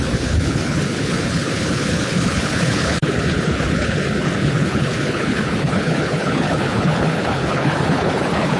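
Small rocky hill stream running over stones and little cascades: a steady rushing of water.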